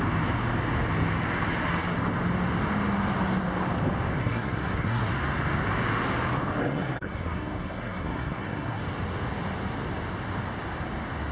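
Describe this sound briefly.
Road traffic: cars passing close by one after another, engine hum and tyre noise swelling and fading with each pass.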